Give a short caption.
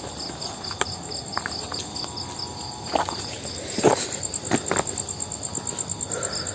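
Crickets chirping in a steady, fast-pulsed high trill.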